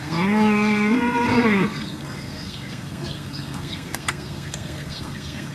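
A dairy cow moos once: a single call about a second and a half long that rises at the start and then holds. Small birds chirp faintly throughout.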